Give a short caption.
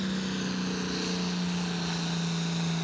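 International Harvester farm tractor's engine under full load pulling a weight-transfer sled, its pitch slowly dropping as it bogs down.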